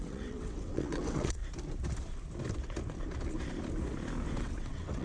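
Dirt bike running at low revs while rolling down a rutted trail on the brakes, with the chassis knocking and rattling over the bumps.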